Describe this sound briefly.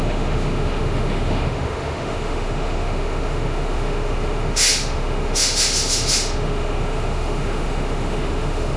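City bus interior: the engine runs steadily as the bus creeps in traffic.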